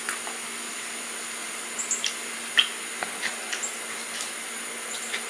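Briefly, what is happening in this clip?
White-tailed deer fawn eating from a plastic tray.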